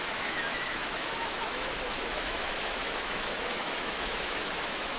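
Small waterfall pouring over rock and splashing close by, a steady rush of water with a few louder splashes in the middle as a person ducks under the falling stream.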